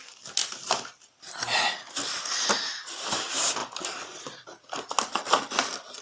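Cardboard packaging rustling and scraping as a toy is handled in its box, with a quick run of sharp clicks from scissors working at a plastic zip tie about five seconds in.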